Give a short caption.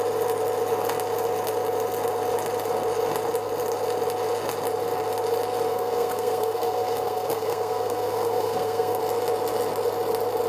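Stick welding with a 1/8-inch E7018 low-hydrogen electrode at 110 amps: a steady, continuous arc crackle and sizzle with a steady hum under it, as a straight bead is run along the joint.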